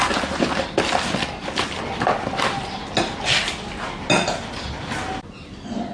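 Hands squishing and turning chicken feet in a wet marinade in a ceramic bowl: wet squelching with irregular clicks and knocks of the feet against the bowl. It stops suddenly about five seconds in.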